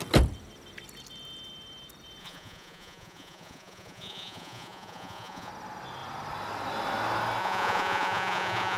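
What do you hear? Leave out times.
Car (a Maruti Suzuki Swift Dzire) pulling up and stopping.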